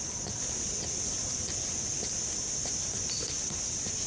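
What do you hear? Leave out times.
A steady high-pitched insect chorus, with scattered sharp knocks and scrapes as a digging stick is jabbed into dry red soil.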